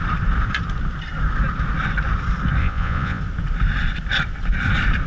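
Wind buffeting a helmet camera's microphone as a constant low rumble, with a steady hiss and four short sharp clicks, the last near the end.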